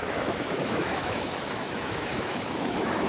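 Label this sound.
ocean waves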